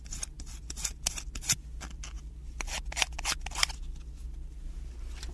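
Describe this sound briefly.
Sandpaper rubbed back and forth along the edges of thin plywood 3D-puzzle pieces in quick scratchy strokes. The strokes come in bursts with short pauses between them. The sanding smooths off the sharp, rough edges left from punching the pieces out of the sheet.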